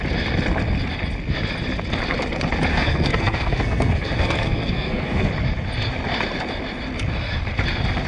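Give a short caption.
Mountain bike riding fast down a dirt singletrack. Wind rumbles on the bike-mounted microphone, and tyre and trail noise run steadily throughout. Short clicks and knocks from the bike over bumps are scattered through it.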